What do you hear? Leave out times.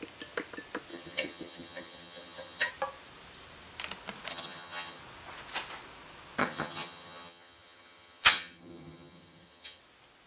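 Liquid poured into a metal saucepan.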